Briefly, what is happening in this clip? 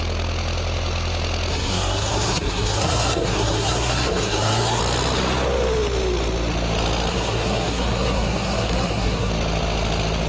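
John Deere 6230 tractor's four-cylinder turbo diesel running on the move, with a high turbo whistle over the engine.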